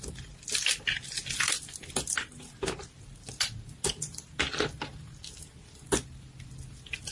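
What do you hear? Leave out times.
Water-soaked bars of soft soap being squeezed, torn apart and crumbled by hand, giving irregular crunching and tearing crackles.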